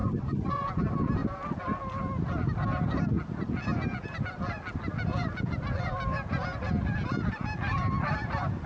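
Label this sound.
goose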